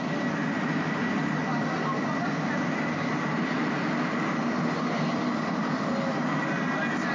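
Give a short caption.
Inside a Montreal metro Azur (MPM-10) rubber-tyred train running through a tunnel: a steady, loud roar.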